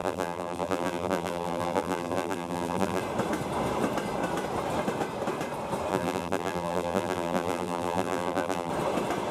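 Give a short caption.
Freight train of open-top gondola wagons rolling past at close range, the wheels running steadily over the rails.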